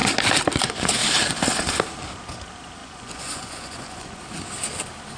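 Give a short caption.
Paper instruction leaflet rustling and crinkling as it is handled and unfolded.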